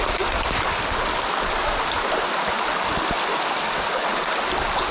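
A shallow, rocky stream riffle flowing, a steady rush of moving water, with a few faint sharp clicks in the first second.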